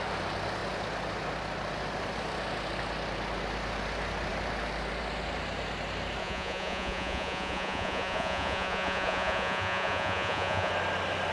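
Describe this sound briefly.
Heavy diesel engines running steadily.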